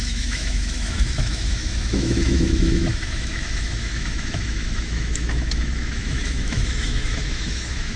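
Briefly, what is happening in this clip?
Pickup truck being driven slowly over rough grassy ground, heard from inside the cab: a steady low rumble of engine and tyres with small knocks and jolts.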